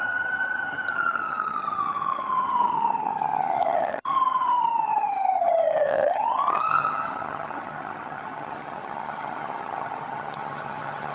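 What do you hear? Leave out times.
Fire engine siren wailing, each cycle a quick rise in pitch and a slow fall.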